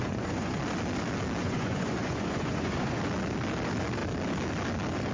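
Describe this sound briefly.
Steady, loud running noise from inside a vehicle travelling along a rain-wet highway: the engine drones while the tyres hiss on the wet road and wind buffets the microphone.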